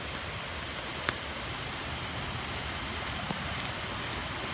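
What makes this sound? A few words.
rushing noise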